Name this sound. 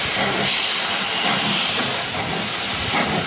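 steam locomotive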